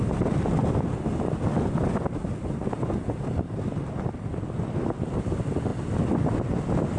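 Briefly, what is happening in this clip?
Strong wind buffeting the microphone in an uneven, gusting rumble, with waves washing underneath.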